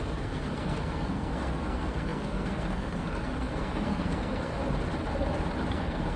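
Steady rain falling on a fighter's cockpit canopy, heard from inside, over a low continuous rumble. Faint wavering tones drift in and out beneath the rain.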